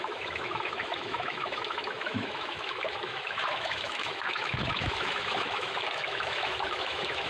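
Small shallow forest stream trickling and babbling over rocks, steady throughout. A brief low thump comes about four and a half seconds in, and the sound cuts out for a moment near the end.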